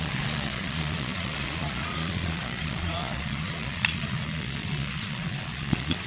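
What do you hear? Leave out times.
A football kicked on a grass pitch.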